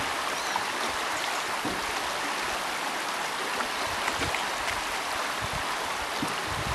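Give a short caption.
Steady rushing of a shallow river flowing over gravel.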